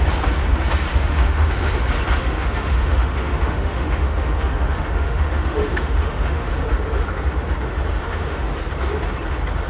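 Manifest freight train rolling away along the track: a steady low rumble that slowly fades as it recedes.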